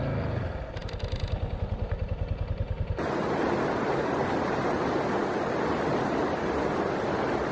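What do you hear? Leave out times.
Wood fire burning, crackling over a low rumble.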